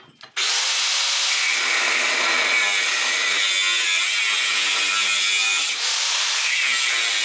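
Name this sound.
angle grinder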